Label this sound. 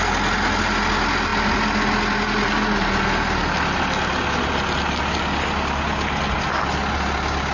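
backhoe loader engine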